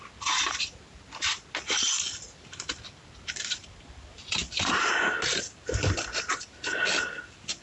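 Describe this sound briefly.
Paper being handled: irregular short rustles and crinkles with a few sharp taps.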